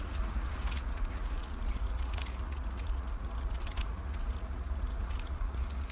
sonopoetic path - broken maple tree
Maribor, Slovenia, 3 February